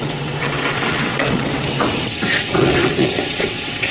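Eggplant cubes sizzling in hot coconut oil in a glass pot, with a few soft knocks as more cubes are dropped in by hand.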